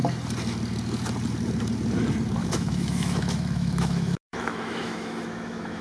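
Jeep Wrangler's engine running steadily at low revs, with light crackles over it. A little past four seconds the sound cuts out briefly and returns as a quieter engine hum.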